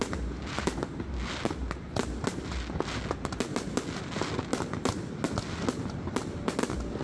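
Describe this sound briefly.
Fireworks display.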